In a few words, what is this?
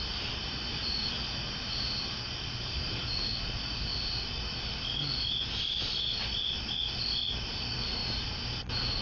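insects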